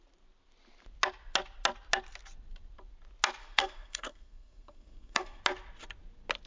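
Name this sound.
handsaw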